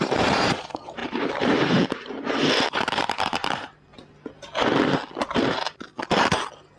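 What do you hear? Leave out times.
Freezer frost being bitten and chewed close to a lapel microphone: repeated squeaky, crisp crunches in quick clusters, with short pauses between bites.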